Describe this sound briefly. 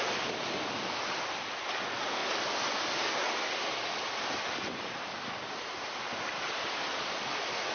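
Small Lake Michigan waves breaking and washing up a sandy beach.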